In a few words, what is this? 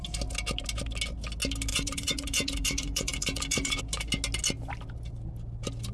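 clicking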